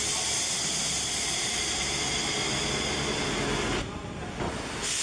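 Compressed air hissing steadily for about four seconds, then cutting off abruptly; a second hiss starts about four and a half seconds in, over a low machinery drone.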